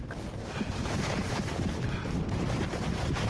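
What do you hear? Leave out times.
Skis sliding and scraping over soft, melting spring snow: a steady rough hiss broken by rapid crackling chatter, with wind buffeting the microphone.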